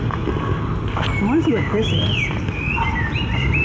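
Songbirds calling, a string of short chirps and rising and falling whistles starting about a second in, over the crunch of footsteps on a gravel path. A brief voice sounds about one and a half seconds in.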